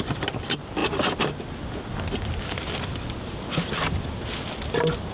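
Metal clamp ring of a plastic barrel being unclipped and the plastic lid worked loose and lifted off: a run of small clicks and metallic rattles, with a sharper click about four and a half seconds in.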